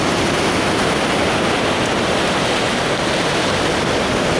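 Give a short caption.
Small Baltic Sea waves breaking and washing up on a sandy beach, a steady rushing surf with wind on the microphone.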